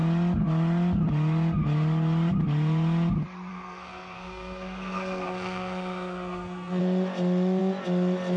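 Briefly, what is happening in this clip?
Nissan Hardbody's KA24E four-cylinder engine held near the rev limiter at a steady high pitch, stuttering rapidly as it bounces off the limiter, while the tires spin and squeal in donuts.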